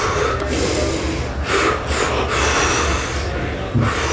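A person breathing heavily and noisily, about four long breaths in a row, acted as labour beginning.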